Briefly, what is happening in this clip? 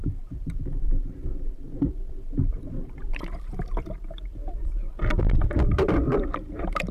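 Water sloshing and splashing around a camera that dips in and out of the water, with muffled underwater noise while it is submerged.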